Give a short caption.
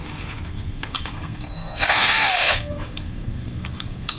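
Electric screwdriver run in four short bursts, each whining up and back down, the third the longest, as it tries to undo the screws of a small plug-in adaptor's case without getting it open.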